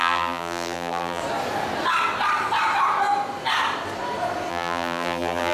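Small dogs yapping in several short bursts, over the chatter of people talking.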